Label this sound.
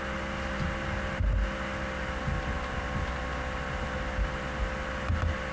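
hum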